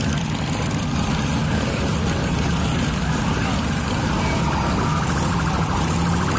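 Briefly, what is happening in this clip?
Motorcycles, mostly Harley-Davidson V-twins, running past at slow parade pace.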